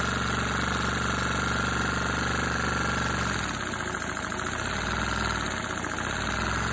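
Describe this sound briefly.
LEGO vacuum engine running: a steady mechanical drone with a low hum and a high whine.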